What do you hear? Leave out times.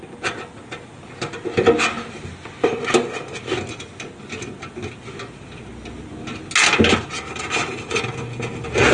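Handling noise from a steel ammo-can tent stove and its circular vent parts on a wooden workbench: scattered metal clicks, taps and scrapes as the vent is fitted to the front of the stove.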